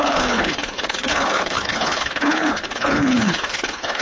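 Hand crank being turned, a loud fast mechanical rattle. Over it come three short voice-like groans that fall in pitch: one at the start, two more about two and a half and three seconds in.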